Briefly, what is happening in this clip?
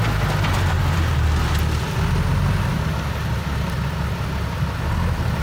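Tata 1612 4x4 truck's diesel engine revving hard as the truck drives through a river.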